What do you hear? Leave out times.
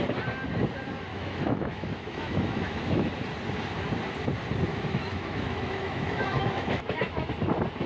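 A passenger train running at speed, heard from inside the carriage through an open window: a steady rumble with the wheels clattering over the rail joints.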